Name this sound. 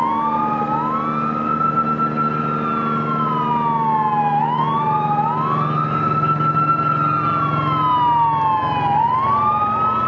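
siren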